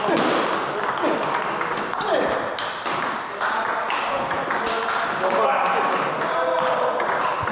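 Table tennis balls clicking off bats and the tabletop in ongoing rallies at several tables, many quick clicks at uneven intervals, with voices chattering in the background.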